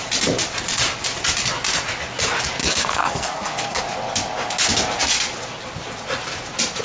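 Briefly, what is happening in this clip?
Claws of a Samoyed and her puppies clicking and scrabbling irregularly on a hard floor as they play.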